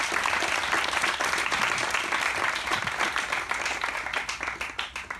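Audience applause: many people clapping together, dying away near the end.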